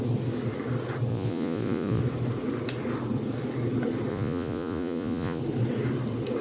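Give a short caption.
Shrimp and broccoli being stir-fried in a pan, with a dozen short clinks of the utensil against the pan.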